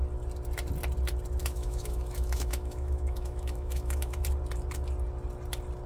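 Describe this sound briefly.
Prairie dog chewing fresh grass stalks.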